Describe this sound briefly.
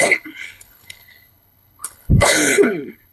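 Scattered clicks and bumps.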